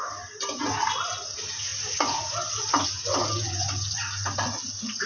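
Water running from a kitchen tap into a steel sink. The steady hiss comes on sharply less than half a second in, with a couple of light knocks against it.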